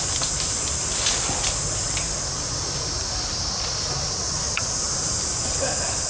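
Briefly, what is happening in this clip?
Steady high-pitched chirring of insects in the forest trees, with a few scattered faint clicks.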